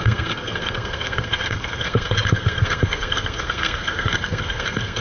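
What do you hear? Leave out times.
Antique flywheel stationary gas engines running slowly, giving irregular exhaust pops and mechanical clicks over a steady faint hum.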